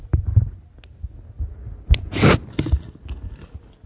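Irregular low thumps and clicks, with a short loud rustle about two and a half seconds in.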